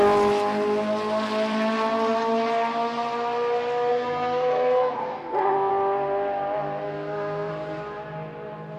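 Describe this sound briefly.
Ferrari Testarossa's flat-twelve engine revving up and down repeatedly as the car is driven hard.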